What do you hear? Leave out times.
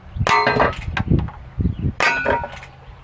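Shots from a Colt Peacemaker CO2 pellet revolver replica, and tin cans on a wooden barrel top clanging as the pellets hit them.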